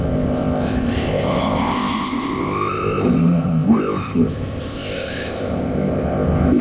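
FPV racing quadcopter's electric motors and propellers whining, the pitch gliding up and down as the throttle is worked, with a quick rise and fall about four seconds in.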